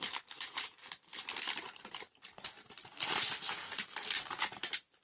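Cardboard and plastic toy packaging rustling and crinkling as it is pulled apart and handled, in quick irregular crackles, with a louder rustle about three seconds in.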